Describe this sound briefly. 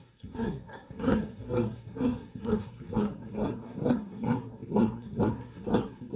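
Nursing sow grunting.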